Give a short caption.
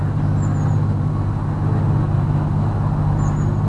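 Cabin cruiser's engine running steadily at slow cruising speed, a constant low drone. A few faint, short, high chirps sound over it.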